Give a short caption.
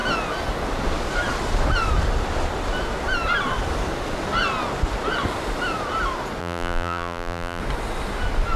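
Birds calling over and over, many short curved calls overlapping, as from a flock, over a low rumble.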